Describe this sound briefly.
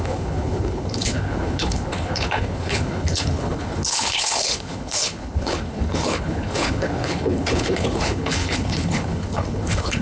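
A person eating close to the microphone: scattered small clicks and crunchy bites.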